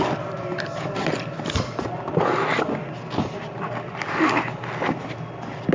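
Hands opening a cardboard trading-card box: tape being cut and peeled off the lid, the lid sliding off, and a card being worked free of its taped foam insert. The sound is scattered light clicks and rustles, with a sharper knock near the end as the box is set down on the table.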